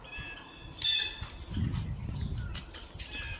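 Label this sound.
songbird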